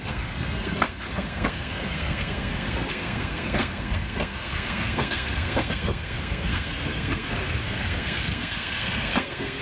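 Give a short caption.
Passenger train running along the track, heard from on board: a steady low rumble from the wheels and running gear, with scattered clicks as the wheels pass over rail joints.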